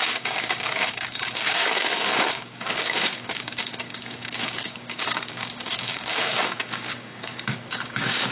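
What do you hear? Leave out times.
Clear plastic wrapper on a pack of origami paper crinkling as hands handle it, peel it open and pull the paper pack out, in irregular crackles with a few short pauses.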